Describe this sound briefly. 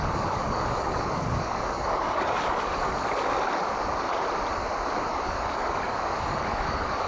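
Shallow river rushing steadily over stones, with wind on the microphone.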